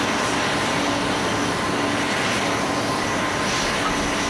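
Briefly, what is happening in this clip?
Airbus A320-200 airliner's jet engines on landing approach and touchdown.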